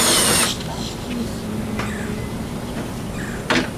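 A handheld power tool, such as a cordless drill or driver, run in a short burst while working on the car's front end, its motor whine falling as it winds down. After that come only light clicks and a brief knock near the end.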